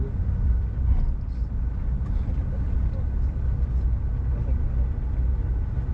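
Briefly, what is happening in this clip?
Cabin noise of a Bombardier CRJ1000 taxiing: a steady low rumble from the rear-mounted turbofans at taxi power and the wheels on the taxiway, with a faint steady whine. Occasional small knocks and rattles from the cabin.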